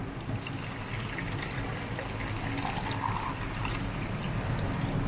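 Hot pickling brine of water, vinegar, salt and sugar pouring from a pot into a glass jar packed with cucumbers: a faint, steady trickle that grows a little louder near the end.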